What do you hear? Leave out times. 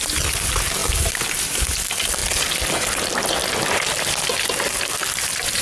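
Chicken frying in hot oil: a steady sizzle with fine crackles and spits, as pieces are being lifted out to drain.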